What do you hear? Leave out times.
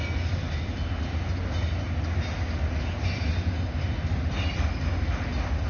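CSX freight train of autorack cars rolling past a road crossing: a steady low rumble of steel wheels on rail, with occasional sharp clicks.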